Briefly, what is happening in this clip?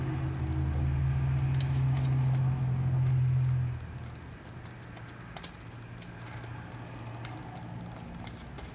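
Paper being creased and folded by hand, with soft crackles and small clicks of crinkling paper throughout.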